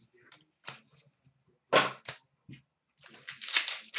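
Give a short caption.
Trading cards and foil pack wrappers being handled.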